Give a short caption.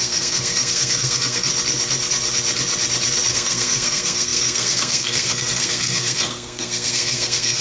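Wire toothbrush scrubbing back and forth on the metal solder connection for the slip ring leads of a Ford 3G alternator, scouring off corrosion and oxidation before soldering. It comes in runs of steady scratching with short breaks and a longer pause.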